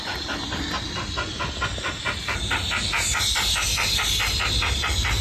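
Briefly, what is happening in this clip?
Sound-fitted N gauge model steam locomotive's sound decoder chuffing in a steady, even beat as it hauls its train.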